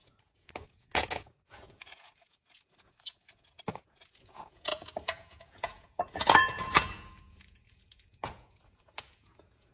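Scattered clicks and clinks of metal tools and bolts being handled, with a louder ringing metal clank about six and a half seconds in.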